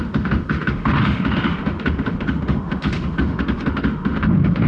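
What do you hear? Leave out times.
A truck with its engine pulled rolling away downhill, giving a dense run of knocks and clatter that fades as it goes; the owner puts the poor roll down to its driveshaft flopping around.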